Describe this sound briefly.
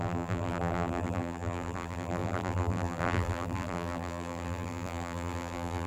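Wind rumbling and buffeting on the microphone over the steady hum of a moving vehicle's engine.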